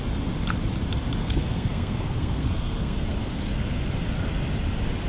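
Steady rushing of water pouring out through the open dam spillway gates, a dense noise heaviest in the low end. A few light clicks come about half a second in.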